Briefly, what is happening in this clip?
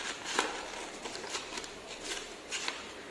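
A small pair of hand scissors cutting coloured paper.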